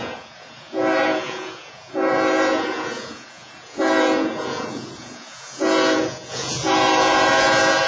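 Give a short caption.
BNSF freight locomotive's air horn sounding a series of blasts for the grade crossing.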